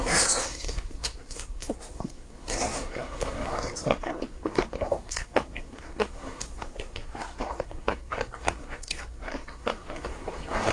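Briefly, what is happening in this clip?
A person biting into and chewing crispy fried snack food, with irregular crunchy bites and chewing and a few louder crunches along the way.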